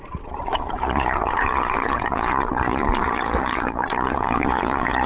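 Water rushing and bubbles crackling past an underwater camera as a freediver swims up toward the surface, growing louder over the first second and then staying steady.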